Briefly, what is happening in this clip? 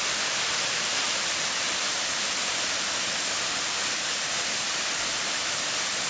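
Waterfall dropping through a hole in the rock into a cave pool: a steady, unbroken hissing rush of falling water.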